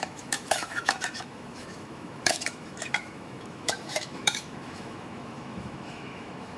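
Steel spoon clinking and scraping against a steel bowl as ground spice paste is scraped out into a clay pot of curry. The sharp metal clinks come in three clusters within the first five seconds, a few with a short ring.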